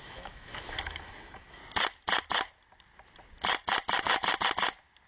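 Gas blowback airsoft rifle (GBLS DAS GDR-15) firing: three quick sharp shots about two seconds in, then a rapid string of about ten shots lasting a little over a second.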